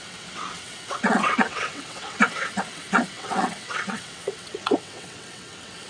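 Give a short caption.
Young macaques making short, irregular squeaks and whimpers, mixed with small clicks.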